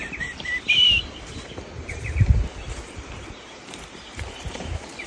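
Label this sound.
footsteps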